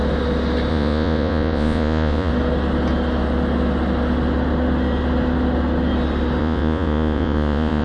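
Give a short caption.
Crawler excavator's diesel engine running steadily with a low rumble.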